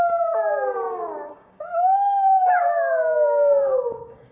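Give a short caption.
Corgi puppy howling: three long howls, each sliding down in pitch.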